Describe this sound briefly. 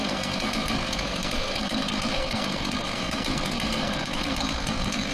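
Chainsaw running steadily at high speed on a Norwood PortaMill chainsaw mill, ripping lengthwise through a 10-inch pine log.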